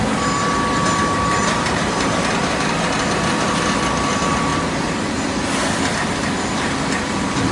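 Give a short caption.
Automatic horizontal hydraulic baler running.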